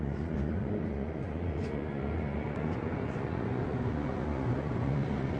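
A steady low engine rumble that slowly grows louder, with a few faint ticks over it.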